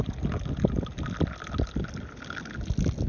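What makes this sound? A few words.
pouring liquid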